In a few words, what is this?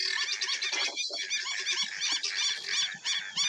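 animal chorus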